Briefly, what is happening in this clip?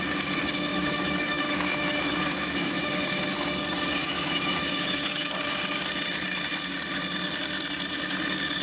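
Thermwood Model 45 three-axis CNC router's spindle running steadily, its bit routing corrugated fiberboard, a machine whine with many even tones over cutting noise.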